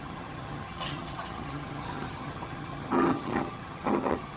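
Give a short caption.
Scattered clinks and knocks, busiest in two clusters, over a steady low hum.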